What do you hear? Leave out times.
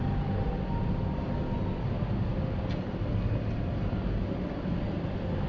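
Steady wind rumble on a chest-mounted action camera's microphone while riding an electric scooter slowly down a street, with street traffic noise and a few faint voices around.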